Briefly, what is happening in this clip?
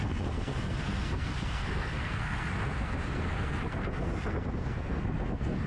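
Steady, loud wind noise rushing over the microphone of a camera mounted on a road bike riding at about 25 mph, with road noise from the tyres underneath.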